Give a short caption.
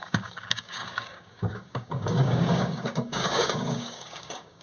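Hands handling a small hobby RC car and its loose parts on a cutting mat: scattered clicks and knocks.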